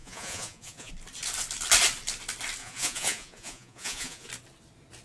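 Trading cards sliding against each other and foil pack wrappers crinkling as they are handled, in a series of rustling swishes that are loudest about two seconds in and die away after about four and a half seconds.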